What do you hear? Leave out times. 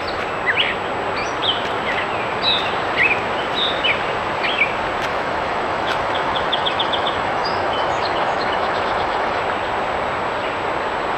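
Wild birds calling in woodland.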